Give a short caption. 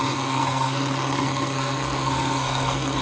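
24-volt DC geared motor running at full voltage with a steady whine while its pulley is gripped by hand, which does not stall it. The gearbox sounds a bit crunchy and noisy, which the owner thinks may mean it needs grease.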